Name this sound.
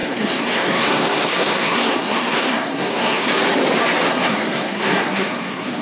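claw machine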